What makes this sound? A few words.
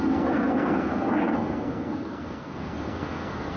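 jet engine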